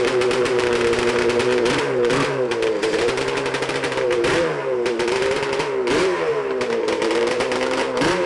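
Yamaha Banshee–based 485cc two-stroke twin drag engine with Mikuni carburetors, running on methanol, extremely loud. It holds a steady note for about two seconds, then is blipped up and dropped back again and again as the quad creeps along.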